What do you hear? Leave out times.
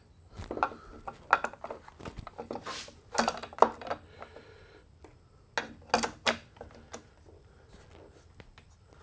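Irregular clicks, knocks and clatter of a Stihl MS 261 chainsaw's bar, chain and plastic clutch cover being handled and fitted back onto the saw.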